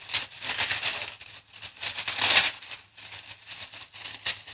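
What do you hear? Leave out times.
Tissue paper rustling and crinkling as a hand pushes it aside inside a cardboard box, faint.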